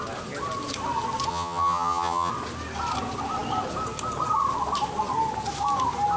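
Many caged zebra doves (perkutut) cooing at once, their overlapping rolling coos running on without a break. A few sharp ticks are scattered through.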